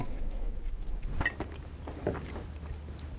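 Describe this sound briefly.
A few faint clinks and clicks of a coffee cup being handled while coffee is drunk.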